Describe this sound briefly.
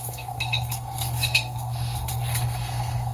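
Flaky croissant crust crunching and crackling as it is bitten into and chewed, in a scatter of short crisp crackles over a steady low hum.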